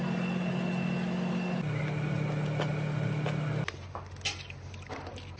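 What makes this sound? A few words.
egg cracking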